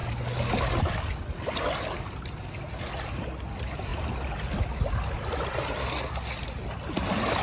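Water running in a small muddy stream: a steady wash with scattered small splashes and a low rumble underneath.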